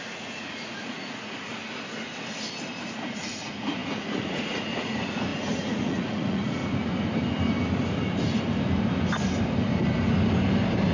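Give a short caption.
Double-stack container cars of a CSX intermodal freight train rolling past: a steady rush of steel wheels on rail with a few sharp clicks over the rail joints.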